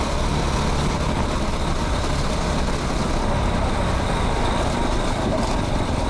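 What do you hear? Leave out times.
9 hp kart engine running steadily while the kart drives around the track.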